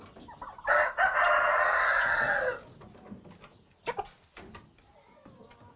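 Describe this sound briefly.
Domestic chickens clucking, with a rooster crowing.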